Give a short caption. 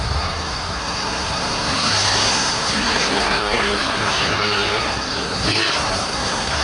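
ALZRC Devil Fast 450 SDC electric RC helicopter flying 3D aerobatics: a steady motor whine with rotor blades swishing, rising and falling in pitch and loudness as it swoops past several times.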